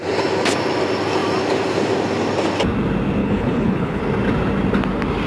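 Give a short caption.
Union Pacific diesel locomotives moving through a rail yard: a steady engine drone with wheel and rail noise.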